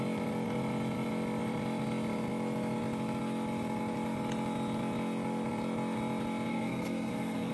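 Phone LCD separator machine running with a steady, even hum, with two faint light ticks about halfway through and near the end.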